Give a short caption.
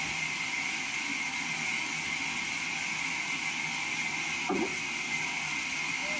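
Vertical band sawmill running steadily with a high, even hiss. A few sharp wooden knocks come at intervals as timber slabs and planks are handled and dropped.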